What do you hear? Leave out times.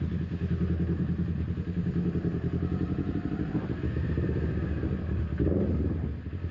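Kawasaki Ninja 250 FI's parallel-twin engine running as the bike is ridden, the revs rising and falling repeatedly.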